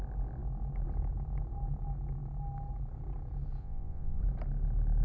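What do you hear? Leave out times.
Steady low rumble of a car's engine and tyres heard from inside the cabin while driving slowly.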